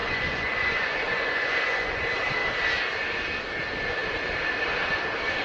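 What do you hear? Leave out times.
Twin J79 turbojet engines of an F-4EJ Kai Phantom II running at taxi power as the jet rolls past.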